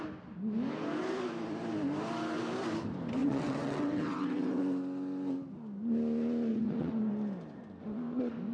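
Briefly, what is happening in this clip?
Porsche 911 rally cars' flat-six engines at full throttle, one car after another on the stage. Each engine climbs hard through the revs and drops back at every gear change, with lifts and blips between.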